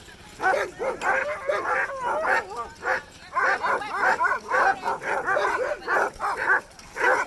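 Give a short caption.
Many sled dogs (huskies) barking and yipping at once in a dense, overlapping chorus of short, quick calls with no pause.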